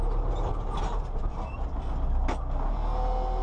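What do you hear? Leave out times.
MTZ-82 tractor's four-cylinder diesel engine running steadily, heard from inside the closed cab.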